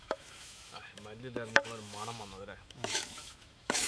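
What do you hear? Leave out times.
Wooden chopping boards knocking and scraping on a steel plate in a few sharp separate knocks.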